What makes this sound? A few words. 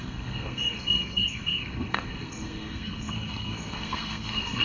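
bird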